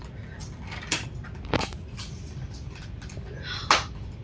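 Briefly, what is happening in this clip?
Cardboard phone box and its packaging being handled and opened by hand: scattered rustles and small knocks.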